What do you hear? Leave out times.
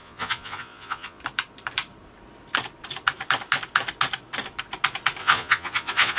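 Typing on the Commodore Plus/4's keyboard: rapid key clacks in several bursts with short pauses between.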